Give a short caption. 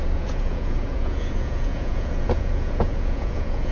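Steady low drone of a car's engine and road noise heard inside the cabin while driving.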